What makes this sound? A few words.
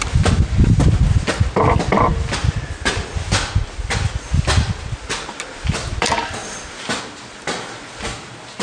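footsteps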